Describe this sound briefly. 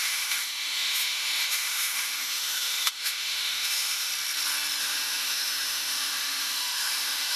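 A power tool cutting through the metal of a Nissan 350Z's stock front strut: a steady, high hiss, with the motor's pitch sagging and recovering as it bites into the metal.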